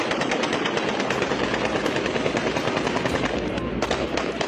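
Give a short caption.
Sustained automatic gunfire.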